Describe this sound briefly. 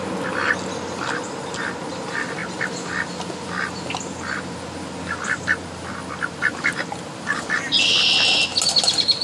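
White domestic ducks quacking quietly in short, scattered calls.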